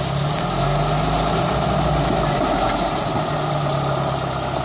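Engine of a lifted compact 4x4 SUV running at low revs as it crawls down over rocks, swelling slightly about one and a half seconds in. A few faint knocks come over it.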